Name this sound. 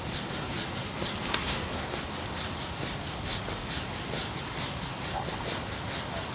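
fur rubbing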